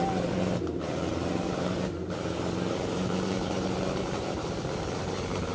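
Tractor diesel engine running loudly and steadily.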